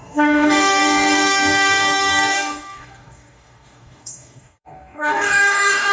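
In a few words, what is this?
train horn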